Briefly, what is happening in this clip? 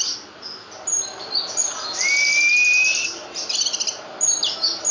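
Cucak kinoy (blue-masked leafbird) singing.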